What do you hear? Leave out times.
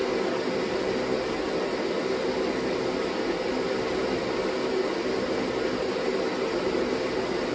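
Workbench ventilation fan running steadily: an even rushing noise with a low hum under it.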